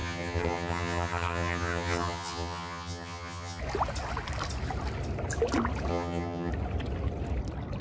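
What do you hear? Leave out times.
Small waves lapping and splashing over shoreline rocks, picked up by a phone's microphone, swelling and ebbing.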